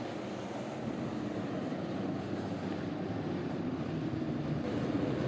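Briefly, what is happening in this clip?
Several dirt-track stock cars' engines running together as the field circles the track, a loud steady drone of many engines at once.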